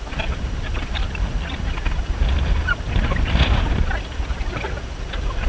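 Wind rumbling on a body-worn camera's microphone in an open field, with faint, scattered short sounds and calls from the surrounding course.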